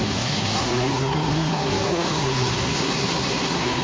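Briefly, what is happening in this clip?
Several demolition derby cars' engines running together, revved up and down over and over.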